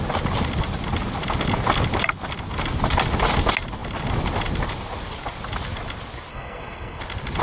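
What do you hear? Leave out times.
Mountain bike riding down a dirt singletrack, heard from the rider: wind rumble on the microphone and tyre noise over the trail. The bike rattles and clicks over the bumps.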